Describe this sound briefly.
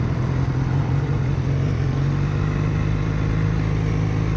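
BMW S1000R's inline-four engine running under way, its pitch rising and falling with throttle and gear changes.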